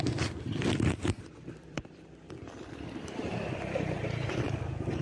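Muffled knocking and rubbing of a plastic waterproof phone pouch being handled and pushed into an aquarium, heard through the phone's microphone sealed inside the pouch. From about two and a half seconds in, a steady muffled rumble as the pouch sits in the water.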